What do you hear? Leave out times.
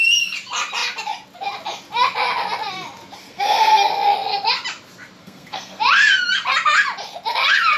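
A toddler squealing and laughing in repeated high-pitched bursts.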